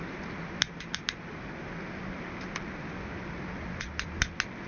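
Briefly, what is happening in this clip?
A long click-type torque wrench tightening cylinder head bolts to 110 foot-pounds: sharp metallic clicks, some single and some in quick clusters, scattered all through, over a steady hum.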